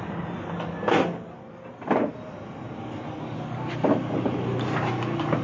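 Microwave oven door shut with a sharp bang about half a second in, then a second, softer knock a second later and a few light clicks of handling, over a steady low hum.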